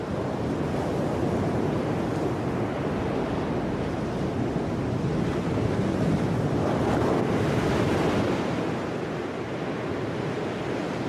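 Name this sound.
ocean waves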